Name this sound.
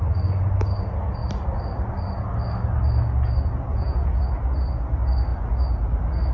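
cricket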